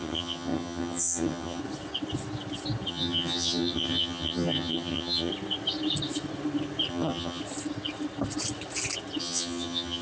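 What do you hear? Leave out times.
Many small birds chirping and twittering in quick short notes over a low steady hum, with a couple of sharp clicks late on.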